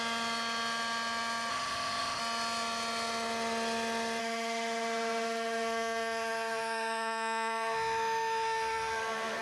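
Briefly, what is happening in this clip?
RC scale model Lama SA 315B helicopter in flight: a steady motor and rotor hum with a higher whine whose pitch slowly drifts down and back up as the model moves about.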